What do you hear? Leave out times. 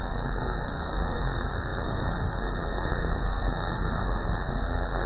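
Steady electrical hum with static hiss, unchanging throughout, with no distinct events: noise on the nest camera's audio feed.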